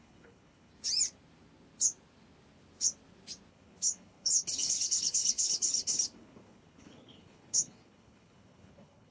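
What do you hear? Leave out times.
Male olive-backed sunbird calling.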